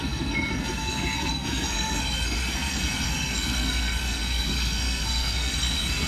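Diesel locomotive running close by: a loud, steady low engine rumble with a thin, steady high whine over it.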